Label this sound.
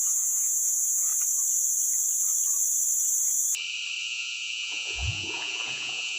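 insects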